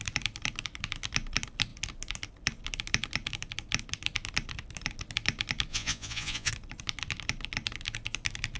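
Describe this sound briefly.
Steady fast typing on a Ginkgo65 Pro custom mechanical keyboard with heavily lubed DangKeebs Cookies n Cream tactile switches and NicePBT keycaps, the plate on mixed silicone and poron gaskets. The key strikes sound a little muted.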